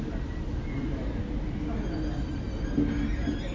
flagpoles in the wind
in front of the croatia radio and television building, part of the EBU sound workshop